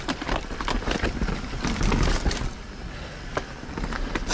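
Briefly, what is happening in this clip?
Norco Sight full-suspension mountain bike riding down a rooty dirt and rock trail: tyres rolling and crunching over the ground, with frequent rattles and knocks from the bike over roots and rocks and a steady low rumble.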